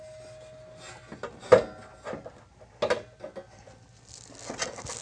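Battery tray being lowered into a car's engine bay and fitted into place: a few light knocks and clicks, the sharpest about two seconds in, then a rustling scrape near the end.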